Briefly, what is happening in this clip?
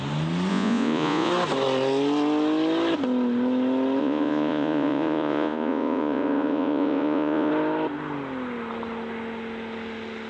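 BMW M4 CSL's twin-turbo straight-six, with a loud custom exhaust, accelerating hard through the gears: the engine note climbs and drops back at each upshift.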